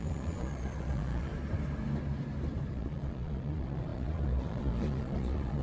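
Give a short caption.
V/Line VLocity diesel multiple unit running past and pulling away, a steady low rumble of its underfloor diesel engines and wheels on the track.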